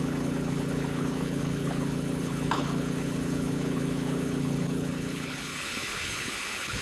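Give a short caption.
An engine running steadily.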